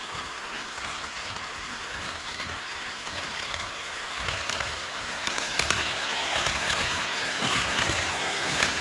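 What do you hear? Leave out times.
HO scale model trains rolling on KATO Unitrack: a steady, dense clatter of metal wheels over the rails and rail joints.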